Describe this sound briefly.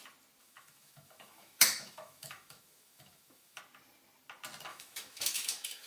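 Scattered sharp clicks and small knocks from handling hand tools and copper wire: needle-nose pliers bending wire ends and the wires being fitted to a wall receptacle's terminal screws, with rustling in between.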